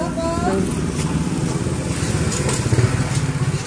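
A motor vehicle's engine running close by, growing louder to a peak about three seconds in and then easing off, like a vehicle passing. A voice is heard briefly at the start.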